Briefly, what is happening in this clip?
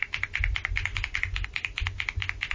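Typing on a Sugar65 mechanical keyboard with HMX Macaron switches, Akko PBT double-shot ASA-profile keycaps and foam-modded case and plate. It is a rapid clatter of keystrokes in runs with short pauses, ending with one separate louder key strike before the sound cuts off.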